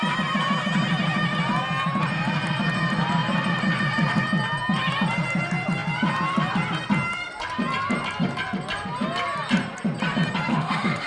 Sri Kamadchi Ampal Temple, Hamm, Germany - Festival getting ready to move the Goddess
We return from the bazar just in time to join another procession around the temple. Everyone is gathering in front of the temple. Plates of offerings being passed over heads to the priest. Some women are carrying bowls of burning and smoking offerings on their heads. With much physical and sonic participation the statue of the Goddess is hoisted onto an ornate carriage. Everyone near grabs hold of one of the two thick robs pulling and eventually the carriage gets into motion. Women are gathered behind the carriage pushing and chanting...